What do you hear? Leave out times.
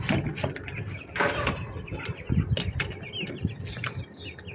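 Hens clucking and chirping, with wing flaps and a scatter of sharp taps as they peck rice from a plate.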